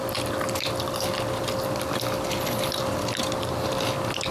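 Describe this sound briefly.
Close-miked eating of cold, stiffened KFC French fries: chewing and biting with scattered sharp little clicks at irregular intervals. A faint steady hum runs underneath.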